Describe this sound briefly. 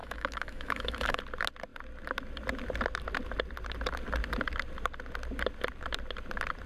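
Wind buffeting the microphone in a heavy low rumble, with spray spattering against the camera housing and water rushing past the hull of a racing yacht heeled in rough seas.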